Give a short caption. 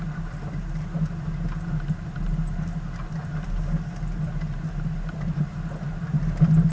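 Vehicle engine running steadily as it drives slowly over a rough dirt track, heard from inside the cabin as a constant low hum.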